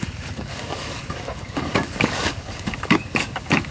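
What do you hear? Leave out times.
Irregular light taps and soft knocks as breaded chicken legs are handled and set down on a metal baking tray.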